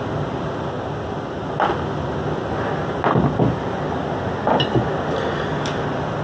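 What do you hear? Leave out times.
Scattered light clicks and taps from handling an HO-scale model locomotive and a thin piece of bent tin on the track.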